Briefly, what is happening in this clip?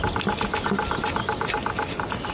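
Onion being sliced by hand against a curved iron blade, with crisp cuts and slices dropping onto a wooden board. Under the cuts runs a rapid, even ticking trill.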